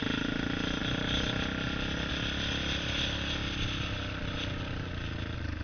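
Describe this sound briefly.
Dirt bike engine heard from a camera mounted on the moving bike, running under throttle with its note dropping and picking up again several times.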